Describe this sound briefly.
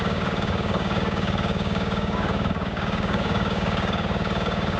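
Concrete mixer's small red stationary engine running steadily under load, turning the drum.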